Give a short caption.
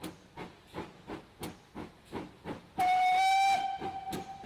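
GWR Manor-class 4-6-0 steam locomotive No. 7820 Dinmore Manor working a short goods train, its exhaust beats growing louder and quicker as it approaches.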